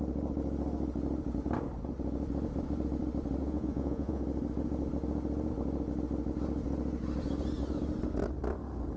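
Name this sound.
motorcycle engine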